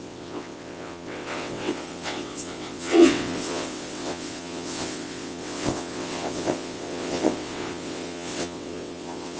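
Portuguese water dog at play, giving one short whine that falls in pitch about a third of the way in, among scattered light taps and knocks.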